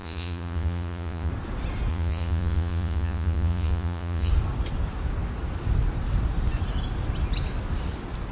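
Outdoor waterside ambience: a steady low rumble with scattered short, high bird calls and chirps every second or two.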